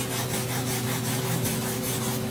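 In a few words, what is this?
crayon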